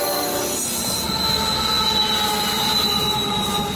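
A diesel freight locomotive's horn sounds and cuts off under a second in; then tank cars roll past, their steel wheels squealing in a few steady high tones over the rumble of the train.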